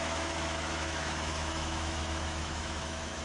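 Cargo truck's diesel engine running steadily as it drives past and away, the sound slowly fading.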